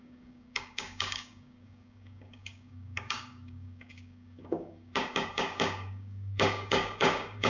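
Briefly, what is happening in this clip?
Tweezers and small lock pins clicking and tapping against metal as pins are drawn out of a dimple lock cylinder and set down, picked up by a contact mic.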